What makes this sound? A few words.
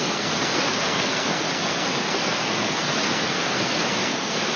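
static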